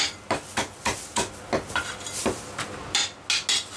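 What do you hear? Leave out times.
Heavy Chinese cleaver chopping roast meat on a thick round wooden chopping block.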